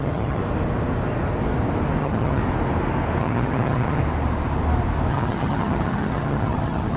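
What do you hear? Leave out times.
City street traffic noise: a steady wash of passing cars.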